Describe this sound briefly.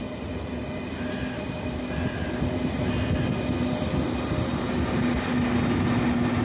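ÖBB Railjet passenger train leaving the station.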